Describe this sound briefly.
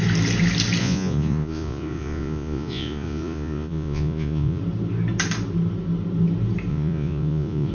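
Water running from a tap into a sink.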